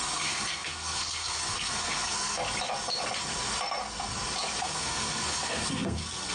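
Water running from a bathroom tap into a ceramic washbasin, with several light clatters as a toothbrush holder and toothbrushes are handled and set down.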